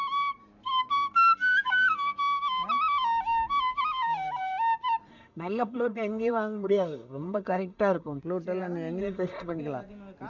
Fisherman Colony, Mahabalipuram, Tamil Nadu, Inde - Mamallapuram - Le vendeur de flûtes
Mamallapuram - Le vendeur de flûtes